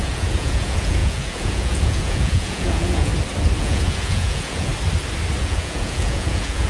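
Rain falling in a thunderstorm, a steady hiss, over a low, uneven rumble.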